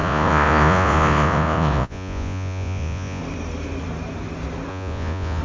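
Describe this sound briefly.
Diesel train engines running with a steady low drone, with the rumble of a train on the rails.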